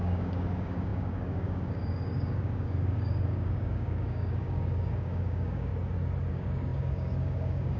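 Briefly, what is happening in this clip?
A GO Transit diesel locomotive's engine hums steadily and low as the train passes close by.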